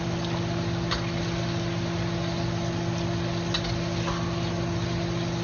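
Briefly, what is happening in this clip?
Cooking liquid sizzling in a hot wok with a steady hiss over a low hum.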